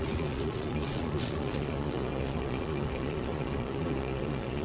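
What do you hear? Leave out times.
Steady low machine hum with a few faint clicks and taps.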